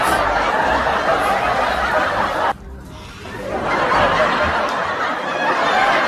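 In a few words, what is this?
laughter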